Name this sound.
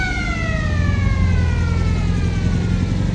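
siren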